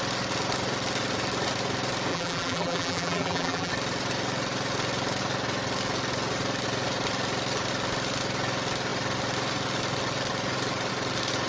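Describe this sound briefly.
MIG welding: a steady crackling hiss from the arc over a steady machine drone.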